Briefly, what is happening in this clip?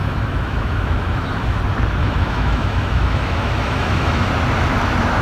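Low, steady rumble of a distant diesel locomotive, growing slowly louder as it approaches.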